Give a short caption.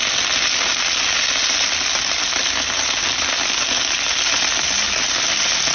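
Bacon-wrapped jalapeño poppers frying on a Blackstone flat-top griddle: a steady sizzle of bacon in its grease, with a fine, continuous crackle.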